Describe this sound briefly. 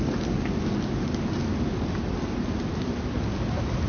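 Steady rain falling on a street, an even hiss over a low rumble, with faint scattered drop ticks.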